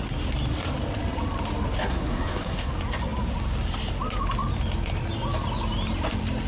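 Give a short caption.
Birds calling repeatedly outdoors over a steady low background, with scattered sharp clicks as metal tongs turn chicken-wing skewers on a charcoal grill.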